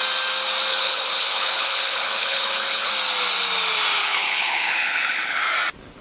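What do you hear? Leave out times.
Electric trim router running with a steady high whine while cutting a groove in a wooden block.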